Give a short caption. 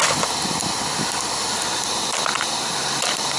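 Foil-pan stovetop popcorn being shaken over heat.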